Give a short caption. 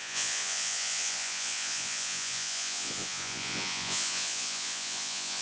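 Loud hiss of steam from No.85 Merlin, a three-cylinder compound 4-4-0 steam locomotive, as it pulls away with steam escaping around its cylinders.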